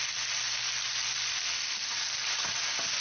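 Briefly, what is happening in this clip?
Oil sizzling in an aluminium frying pan as chopped onion and tomato sauté, stirred with a wooden spatula that clacks against the pan now and then.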